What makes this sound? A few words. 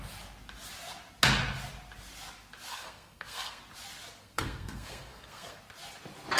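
wallpaper spatula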